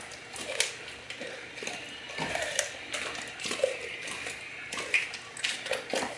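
Dog chewing raw chicken, crunching and snapping the bones in faint, irregular cracks.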